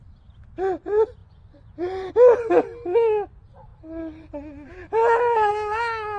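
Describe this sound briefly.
An elderly man's voice wailing without words: a few short cries.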